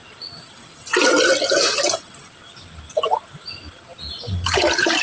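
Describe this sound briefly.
Spring water poured from a wooden-handled ladle into a jar.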